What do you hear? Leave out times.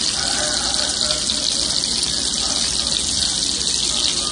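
Burger patties frying in shallow oil in a skillet: a steady sizzling hiss with fine crackles.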